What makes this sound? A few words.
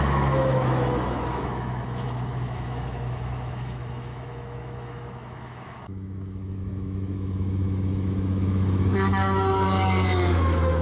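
truck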